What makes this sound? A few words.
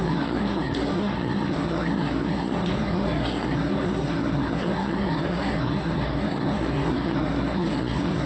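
machine hum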